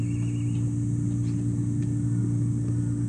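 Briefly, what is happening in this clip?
Steady low mechanical hum, with short high chirping calls from birds breaking in now and then.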